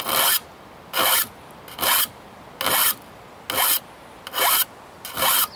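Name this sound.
saw file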